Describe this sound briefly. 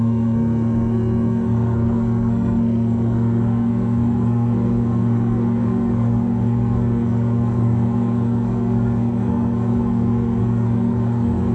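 Light gyroplane's engine at takeoff power.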